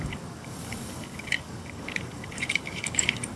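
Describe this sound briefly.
Light metallic clinks and rattles as the loosened clutch spring plate of a Kawasaki KLX140, its long bolts still sitting in it, is worked off the clutch springs by hand.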